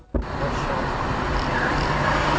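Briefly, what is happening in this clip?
Dashcam audio: a low rumble with a few short knocks.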